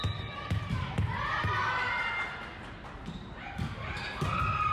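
A volleyball bouncing repeatedly on a hardwood gym floor, several thuds a fraction of a second apart, with girls shouting and cheering over it.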